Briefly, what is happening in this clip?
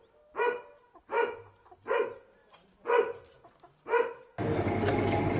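A dog barking, about eight barks in an even run, each short and pitched.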